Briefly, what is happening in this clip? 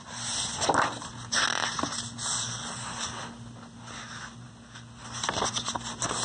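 Picture-book pages being handled and turned.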